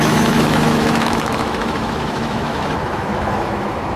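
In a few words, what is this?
tractor engine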